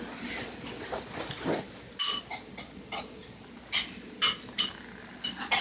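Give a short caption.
Six-week-old Maltese puppies at play.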